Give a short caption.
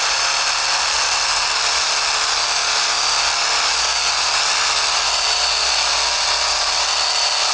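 Philips Satinelle wet and dry epilator running with its rotating tweezer head against the skin of the back of the hand.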